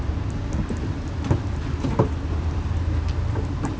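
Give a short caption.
A kitten lapping yogurt from a ceramic plate: scattered soft, wet clicks over a steady low hum.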